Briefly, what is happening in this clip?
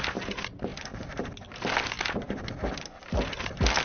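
Pencil eraser rubbing on paper, with paper rustling.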